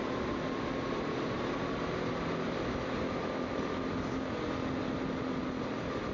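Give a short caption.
Go-kart engines running hard from the driver's seat, their pitch rising and falling again and again as the karts accelerate and lift through corners.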